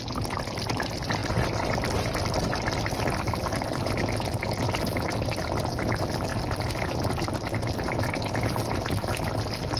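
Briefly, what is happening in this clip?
Thick tomato sauce with meatballs simmering in a steel pot, bubbling with a steady run of small pops.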